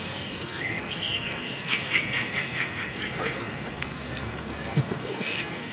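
Insects and birds: a steady high insect drone with a short, high chirp repeating evenly a little more than once a second, and a few scattered bird chirps between about one and four seconds in.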